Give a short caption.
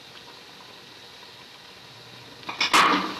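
Chicken and oil sizzling faintly in a steel pot while tomato paste is scraped in from a bowl with a spatula.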